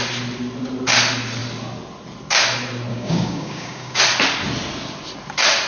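DSLR camera shutter firing five single shots, about one to one and a half seconds apart, each a sharp click. A faint steady low hum runs underneath.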